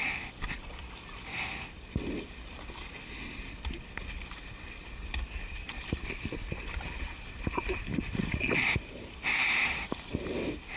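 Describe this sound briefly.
Stand-up paddle strokes in calm water.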